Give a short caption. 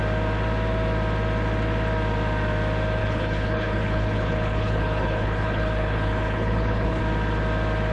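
Small tractor's engine running steadily under load as it drags a chained log, with a steady whine over the engine note.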